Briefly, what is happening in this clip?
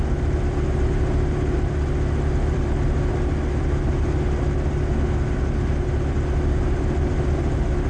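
Rotax 912 four-cylinder engine of an AeroTrek/EuroFox light sport aircraft idling steadily, its propeller turning slowly, heard from inside the cockpit.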